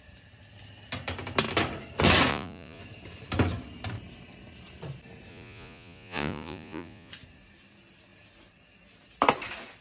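A metal baking tray scraping and clanking against an oven rack as it is slid in and out, with the oven door being handled. There are several knocks and short scrapes: the longest and loudest about two seconds in, and a last sharp clank near the end.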